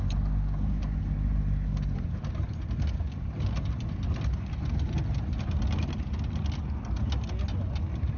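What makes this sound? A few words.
vehicle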